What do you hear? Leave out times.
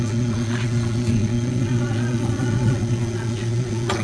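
Cooking oil poured from a plastic squeeze bottle into a steel wok, over a steady low hum.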